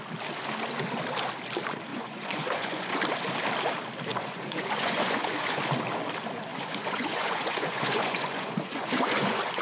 Lithuania - Lagoon Coast
Recordist: Raimonda Diskaitė
Description: At the start of the north pier, on the coast of the lagoon. Waves crashing, duck sounds and people talking in the distance. Recorded with ZOOM H2N Handy Recorder.
Nida, Lithuania, 1 August 2016, ~12:00